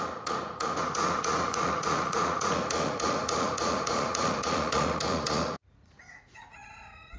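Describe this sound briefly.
Rapid, evenly spaced hammer taps ringing on a steel rivet, peening over the rivets that fix the handle to a scraper blade held in a vise.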